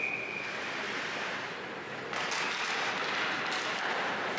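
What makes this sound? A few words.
whistle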